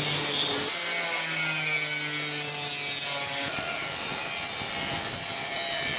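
DCA ASM15-100B 720 W angle grinder cutting through square steel tube: a steady grinding noise over a motor whine whose pitch drops at times. It cuts off suddenly near the end.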